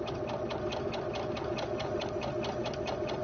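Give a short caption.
Domestic electric sewing machine stitching at a steady speed, its needle going up and down in fast, even strokes while it runs a long basting stitch along a seam.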